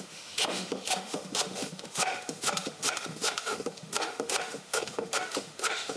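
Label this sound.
knife chopping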